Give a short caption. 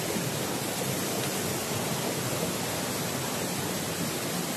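Rocky mountain stream rushing over boulders and small cascades.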